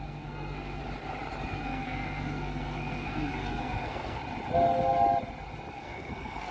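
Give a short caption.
LNER A4 steam locomotive 60007 Sir Nigel Gresley running slowly into the platform with its coaches.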